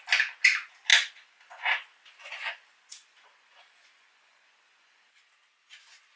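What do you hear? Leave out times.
Hinged laminated Douglas-fir tabletop panels being folded up.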